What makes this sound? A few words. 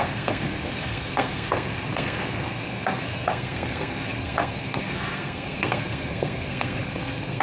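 spoon stirring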